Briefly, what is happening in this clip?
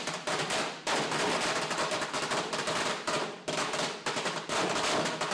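A long string of firecrackers going off in a continuous, rapid crackle of loud bangs.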